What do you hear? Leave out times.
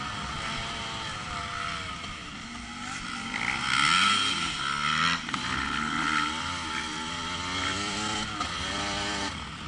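Off-road racing motorcycle engine heard from on the bike, its pitch rising and falling over and over with throttle and gear changes.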